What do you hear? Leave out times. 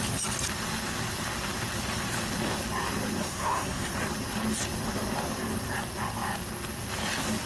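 Wooden spatula stirring flour and water in a nonstick pot, with scattered light knocks and scrapes against the pan.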